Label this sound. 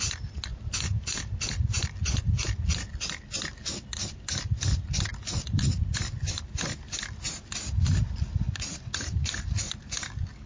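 hand tool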